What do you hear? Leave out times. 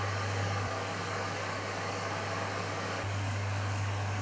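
Steady low hum over an even hiss of fish frying in a lidded pan and potatoes boiling on a gas hob.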